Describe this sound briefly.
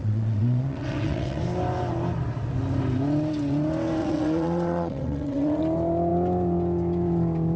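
Rally car engine revving hard and changing gear as it drives a gravel stage, its pitch climbing, dropping and stepping over and over through the corners, with gravel spray under the tyres.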